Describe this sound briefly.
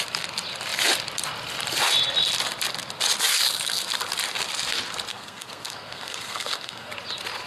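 Cardboard mailer and plastic packaging torn open and handled: irregular crinkling and rustling with tearing rips and a few sharp snaps.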